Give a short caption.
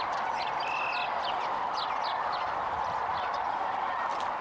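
A massed chorus of sandhill cranes calling, many overlapping calls blending into a steady din, with single sharper calls standing out above it.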